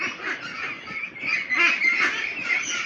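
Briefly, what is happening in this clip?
A large flock of 29-day-old hybrid ducks calling continuously: a dense chorus of many overlapping high-pitched calls.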